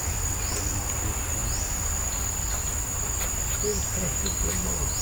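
Forest insects: a steady high-pitched drone, with a short rising chirp repeating about once a second.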